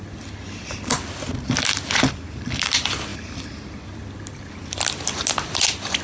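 Homemade slime being stretched, folded and squeezed by hand, giving sharp wet clicks and pops in a few short clusters with quieter pauses between.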